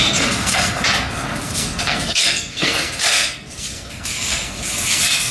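Irregular metallic clanks and rattles, about a dozen sharp knocks, as a chain hoist's chain and hook are worked loose from a just-installed V8 engine in the engine bay.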